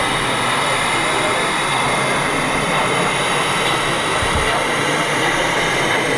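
Steady background hubbub of a busy exhibition hall, with distant voices and general noise and no single sound standing out; a soft low thump about four and a half seconds in.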